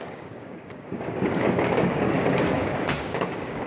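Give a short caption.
New Year's Eve fireworks and firecrackers going off all around: a dense, continuous crackle of bangs and reports.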